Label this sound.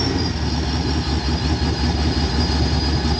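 truck engine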